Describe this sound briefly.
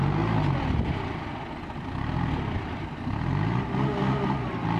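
Diesel engines of a ten-wheel dump truck stuck in mud and a farm tractor pushing behind it, running under load and revving so the pitch rises and falls repeatedly.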